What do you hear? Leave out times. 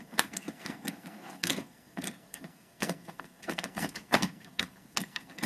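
Die-cast toy car pushed by hand over a plastic playset, clicking and rattling against the plastic in quick, irregular knocks.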